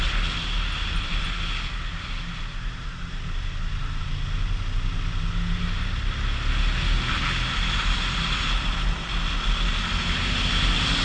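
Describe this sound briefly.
Motorcycle engine pulling uphill under wind rush on a ride-along action camera, the engine note rising and falling with the throttle.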